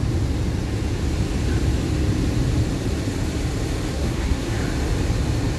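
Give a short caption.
Automatic car wash running, heard from inside the car: a loud, steady noise with a low rumble.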